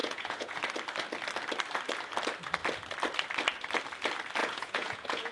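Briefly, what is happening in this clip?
An audience applauding.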